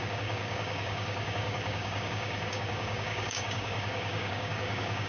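Steady low mechanical hum throughout, with a faint tick and then a sharp click a little past halfway, as metal tweezers lift a solder-paste stencil off a circuit board.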